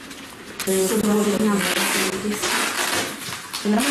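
Indistinct voices speaking in a small room, starting about a second in, with a couple of short rustling hisses mixed in.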